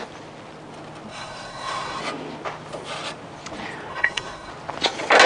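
Marker pen rubbing and scratching along the edge of an aluminium template as it is traced onto an aluminium plate, with a few light taps and a louder sudden sound near the end.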